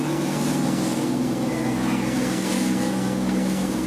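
Boat engine running steadily with an even, low hum, a hiss of wind and water above it.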